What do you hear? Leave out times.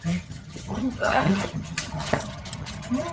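Two dogs moving about on tile and concrete, their paws and claws patting on the hard ground, with short vocal sounds and a soft voice now and then.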